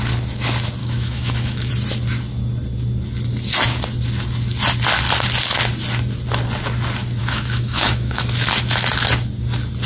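Plastic-backed adult diaper crinkling, and its padding rustling and tearing, as hands pull at it, in irregular bursts with the sharpest a little before three and a half seconds in. A steady low hum runs underneath.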